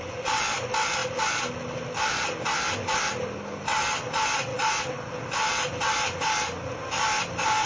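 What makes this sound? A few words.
bench grinder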